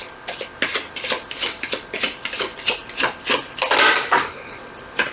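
A tarot deck being shuffled by hand: a run of short papery card clicks, about three a second, starting about half a second in and stopping about four and a half seconds in.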